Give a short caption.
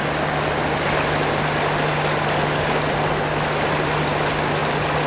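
River water running over a shallow stony riffle, a steady even rush, with a steady low hum underneath.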